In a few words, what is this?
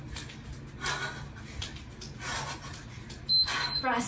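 breathing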